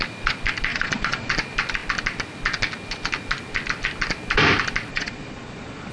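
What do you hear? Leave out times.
Typing on a desktop computer keyboard.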